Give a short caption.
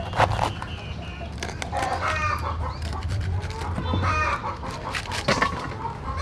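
Chickens clucking on and off.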